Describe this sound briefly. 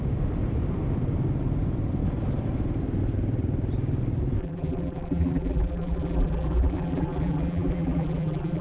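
Motorcycle engine running steadily as the bike rides slowly through traffic, under a constant rush of wind and road noise on the camera microphone.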